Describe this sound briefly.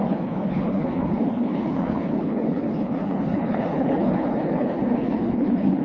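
Steel roller coaster train rumbling steadily along its track.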